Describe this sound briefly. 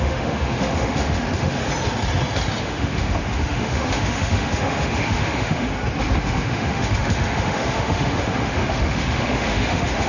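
PKP Intercity passenger coaches rolling past close by, a steady rumble with wheels clicking over rail joints.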